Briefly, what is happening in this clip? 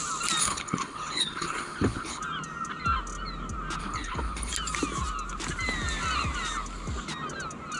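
A flock of birds calling faintly, many short overlapping calls running on without a break.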